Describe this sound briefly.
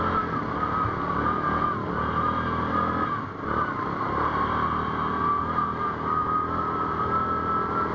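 ATV engine running under load while riding off-road, its pitch rising and falling with the throttle.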